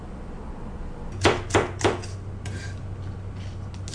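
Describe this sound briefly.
Kitchen knife chopping green peppers on a wooden cutting board.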